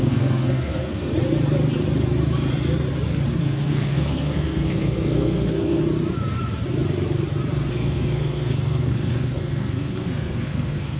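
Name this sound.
insects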